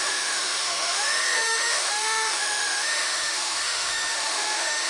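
Makita DUC353 36 V brushless cordless chainsaw cutting through a 250 mm log: a steady high motor whine with the chain rasping through the wood. The pitch dips about a second in and then recovers, the motor labouring in the thick log.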